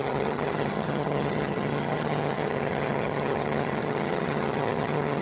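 Saito three-cylinder radial four-stroke model engine of an RC scale Deperdussin running steadily in flight, holding an even pitch.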